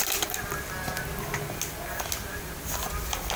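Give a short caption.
Crinkling of a paper sachet of raising agent being emptied into the bowl and small crackling clicks of hands mixing soft butter dough.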